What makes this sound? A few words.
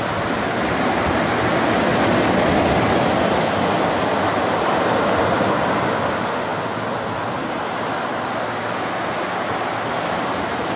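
surf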